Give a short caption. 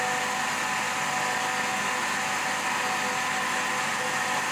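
Electric countertop blender: a click.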